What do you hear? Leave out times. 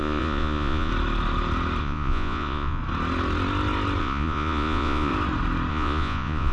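Motorcycle engine running while ridden on a dirt trail, its pitch rising and falling repeatedly over a constant heavy low rumble.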